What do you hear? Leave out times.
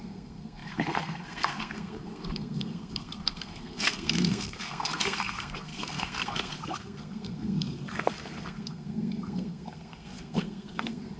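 A hooked catfish splashing at the lake surface near the bank.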